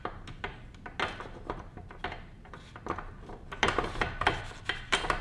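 Honda Grom camshaft clicking and scraping against the cylinder head and cam bearing as it is wiggled into place by hand. The irregular metal taps come thicker in the last few seconds.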